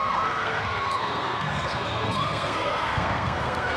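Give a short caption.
Indoor volleyball rally in a large, echoing hall: the ball is struck a few times and sneakers squeak on the sport court, over a steady din from the hall.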